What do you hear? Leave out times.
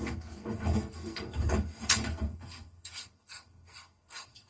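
Bicycle headset being taken apart, with its rusty cups, and the fork worked out of the head tube: gritty metal scraping and rubbing.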